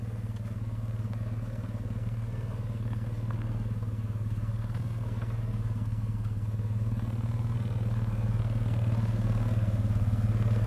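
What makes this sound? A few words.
ATV engine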